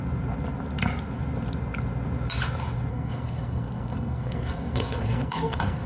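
Eating at the table: chopsticks click against a bowl a few times, the sharpest click about two seconds in, with quiet chewing in between.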